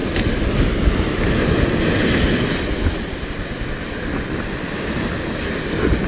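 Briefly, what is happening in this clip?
Sea surf breaking and washing over the rocks of the shoreline, a continuous rushing wash that swells and eases, with wind buffeting the microphone.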